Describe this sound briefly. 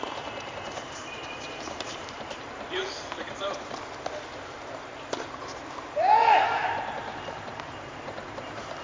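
Tennis ball being struck by rackets during a rally on a hard court.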